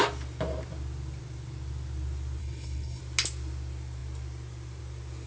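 A few light clicks of plastic Mega Bloks toy pieces as the shark's fishing line is reeled and the minion figure raised and lowered, over a steady low hum.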